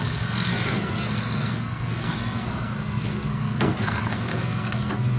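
Raw chicken pieces frying in spiced oil in a wok, sizzling with an even hiss as they are stirred with a ladle, with a few sharp knocks of the ladle against the pan: at the start, about three and a half seconds in and near the end. A steady low hum runs underneath.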